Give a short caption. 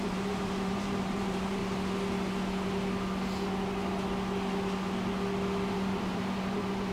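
Tram standing still with a steady electrical hum from its onboard equipment.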